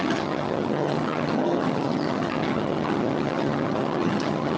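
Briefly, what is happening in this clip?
Steady rustling of many book pages being turned, with scattered clicks and knocks of handling, as a roomful of people look for a page.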